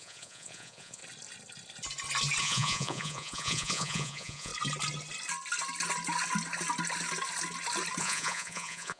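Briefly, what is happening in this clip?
Water being poured from a large plastic jug into a glass demijohn: a splashing, gurgling stream whose pitch slowly rises as the bottle fills, in two pours in the latter half. Earlier come irregular handling noises and clicks.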